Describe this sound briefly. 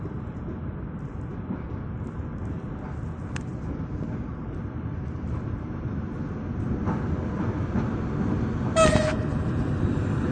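EP2K electric locomotive and its passenger coaches pulling into the station.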